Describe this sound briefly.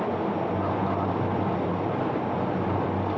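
Kobe City Subway 6000-series electric train running between stations: a steady rumble of wheels on rail with occasional rail-joint clicks.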